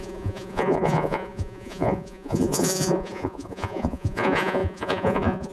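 Steel blocks and tools clinking and knocking against each other and a steel workbench as they are handled, in several short clattering clusters over a faint steady hum.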